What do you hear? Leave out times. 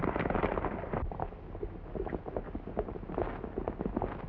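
Several horses galloping.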